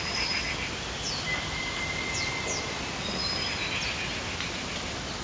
日月大道院, 埔里鎮桃米里 - Bird calls
Bird calls
Zoom H2n MS+XY